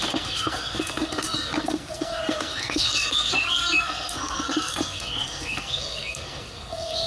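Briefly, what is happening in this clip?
Live fish flapping and slapping in a cast net on bare ground as they are picked out by hand, with net rustling.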